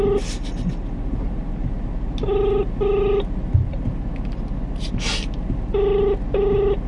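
Phone ringback tone through a smartphone's speaker: a pair of short rings repeating about every three and a half seconds while the call goes unanswered. A low steady rumble runs underneath.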